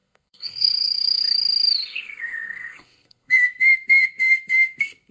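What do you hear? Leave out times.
Mouth-whistled imitation of Brazilian birdsong. A held high whistle slides down.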